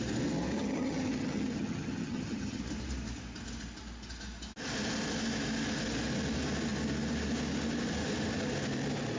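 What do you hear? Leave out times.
Ford 351 Windsor V8, bored and stroked to 427 cubic inches with a four-barrel carburettor, starting at once and settling into a steady idle.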